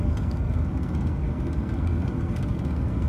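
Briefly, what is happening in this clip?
Boeing 737-900ER's CFM56 jet engines and rolling airframe heard inside the cabin as a steady low rumble while the airliner moves onto and along the runway.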